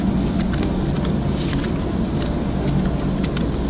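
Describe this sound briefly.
Thick green slime being pressed and kneaded by hand, giving faint scattered clicks and crackles over a steady low hum.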